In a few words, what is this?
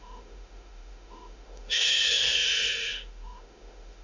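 breath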